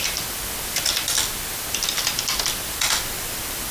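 Typing on a computer keyboard: four short bursts of quick key clicks, the last a single keystroke about three seconds in, as terminal commands are entered.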